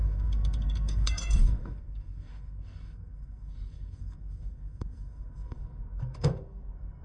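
Truck cab door pulled shut with a loud slam about a second in, just after a quick rattle of clicks; the steady outside rumble drops away once it closes. A single sharp knock with a brief ring follows near the end.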